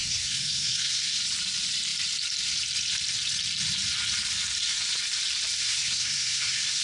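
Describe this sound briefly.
Pork belly slices and tofu frying on a hot coated griddle over a gas stove.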